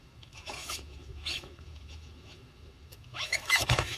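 Cardboard Blu-ray slipcovers rustling and scraping as they are handled and slid against each other: a few faint rustles, then a louder cluster of scrapes about three and a half seconds in.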